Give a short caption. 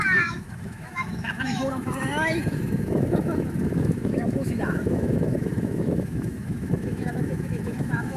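Vehicle ride noise: a steady, rumbling motor and road sound while moving along a dirt road.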